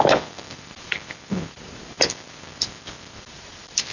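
A quiet pause with a few faint clicks scattered across it, about six in four seconds, and a short soft noise just after the start.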